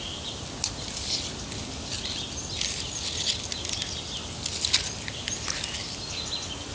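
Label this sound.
birdsong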